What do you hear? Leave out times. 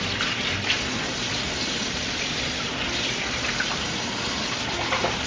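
Bathroom sink tap running steadily while makeup brushes are rinsed under the stream, with a few light knocks of handling.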